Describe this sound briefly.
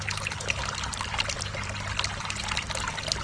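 Water trickling and splashing steadily into a koi pond, with a low steady hum underneath.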